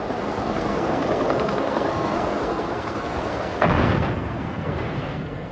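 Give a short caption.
Battle sounds in edited military footage.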